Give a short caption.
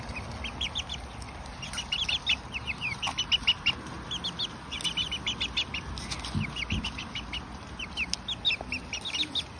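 Two-month-old Lemon Millefleur Sablepoot bantam chicks peeping.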